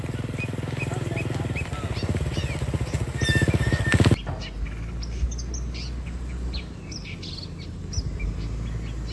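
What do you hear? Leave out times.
Small birds chirping and calling, many short high notes scattered throughout, over a steady low rumble.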